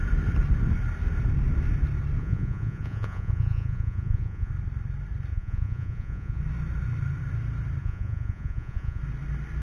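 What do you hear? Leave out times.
Small motorcycle's engine running at low speed, with wind rumble on the helmet-mounted microphone.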